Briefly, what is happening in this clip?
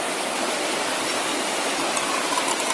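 Coffee poured from a small cezve into a stainless-steel mug.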